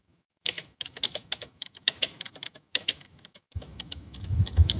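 Computer keyboard typing: a run of irregular key clicks as a line of text is typed, with a brief pause partway through. A low rumble sits under the keystrokes in the second half.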